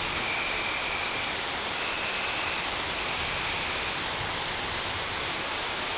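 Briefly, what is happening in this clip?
Steady rain from a night thunderstorm.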